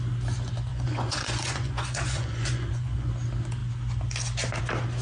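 Paper rustling as the pages of a glossy DVD-set booklet are handled and turned, in two short bursts, one a second or two in and another near the end, over a steady low hum.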